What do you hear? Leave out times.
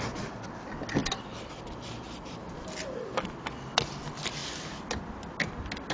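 Irregular clicks, knocks and scraping from handling a stiff stitched leather piece as it is turned and moved about, with no steady rhythm.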